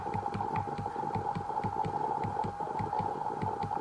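A faint steady hum with a fast, even throbbing under it, about six pulses a second, and light ticks scattered over it.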